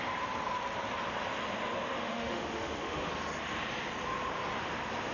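Road traffic passing on a wet road: a steady, dense noise of tyres and engines, with a faint steady whine running through it.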